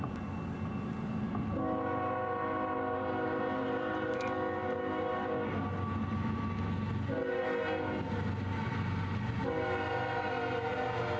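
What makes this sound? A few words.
freight train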